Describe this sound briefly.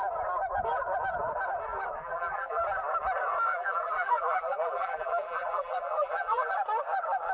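A flock of geese honking continuously.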